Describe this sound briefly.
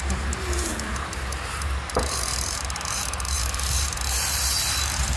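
Fishing reel ticking in spells, a freewheel-like clicking, while a hooked carp is played on a bent rod and pulls hard on the line.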